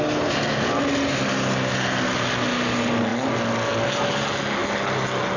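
Engines of VW-based Formula Vee racing cars running at racing speed, several engine notes at once, their pitch shifting as the cars go by.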